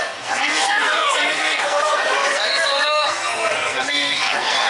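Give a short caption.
Many voices talking and calling out over one another at once, a steady din of overlapping chatter with no single voice standing out.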